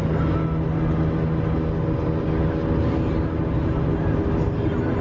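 Car running at highway speed, heard from inside the cabin: a loud, steady low hum with several held tones over road rumble. The car is making a loud noise that is a known problem.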